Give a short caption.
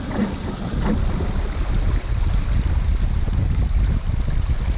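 Wind buffeting the deck-mounted camera's microphone in a heavy, fluttering rumble, over water rushing along the hull of a Snipe sailing dinghy under way in gusty wind.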